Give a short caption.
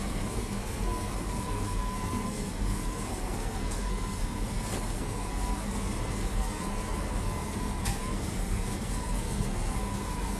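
Bakery oven and dough machinery running steadily: a constant low rumble and hum with a thin high whine, and a few sharp metallic clicks.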